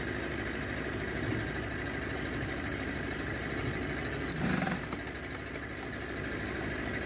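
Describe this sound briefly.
Fiat 640 tractor's diesel engine running steadily, turning the PTO shaft that drives a Ceccato hydraulic log splitter.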